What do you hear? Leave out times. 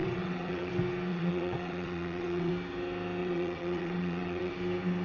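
Mistral stick blender running in a jug of cold process soap batter, blending it toward trace.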